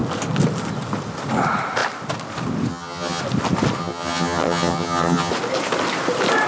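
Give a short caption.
Chickens clucking with a rooster crowing, over footsteps on a dirt road.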